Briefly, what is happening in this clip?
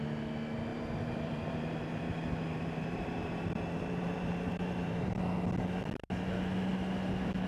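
2008 Triumph Speed Triple's 1050 cc three-cylinder engine running at expressway cruising speed under wind and road noise.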